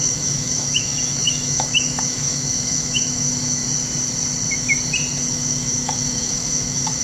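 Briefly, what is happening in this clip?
Brahma chicks peeping.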